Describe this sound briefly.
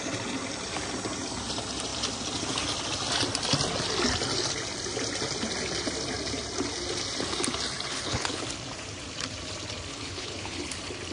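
Steady trickle of shallow water in a ditch, with grass and leaves rustling as the dogs push through the undergrowth.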